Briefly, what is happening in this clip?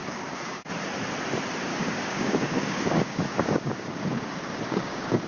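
Steady rushing of a large, powerful waterfall.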